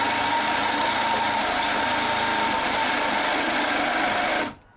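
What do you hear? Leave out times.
Cordless reciprocating saw with a sharp blade cutting through a wooden wall stud, running steadily.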